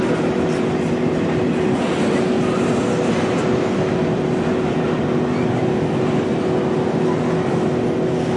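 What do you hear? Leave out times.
Double-stack intermodal container train's well cars rolling past at steady speed: a continuous rumble of steel wheels on rail with a steady ringing tone and occasional sharper clacks.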